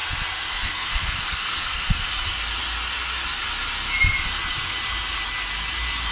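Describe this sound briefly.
Handheld hair dryer running steadily, a constant airy hiss with a thin high whine, blowing on an animal's wet coat.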